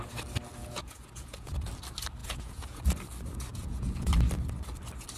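Sticky notes being peeled off a pad and pressed one after another onto a plush stuffed toy: quick, faint paper rustles and ticks, with a couple of duller thumps from hands patting the plush.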